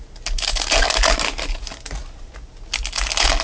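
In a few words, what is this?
card pack wrapper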